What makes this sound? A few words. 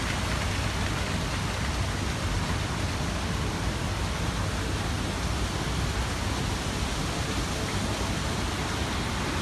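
waterfall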